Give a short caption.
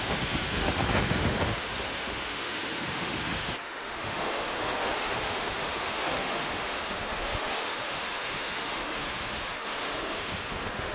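Storm wind and torrential rain rushing loudly, with gusts buffeting the microphone.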